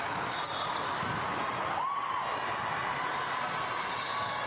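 The steady din of a big indoor volleyball tournament hall with many courts in play at once. Court shoes squeak on the sport flooring and balls thud, over a wash of voices, with one longer squeak about two seconds in.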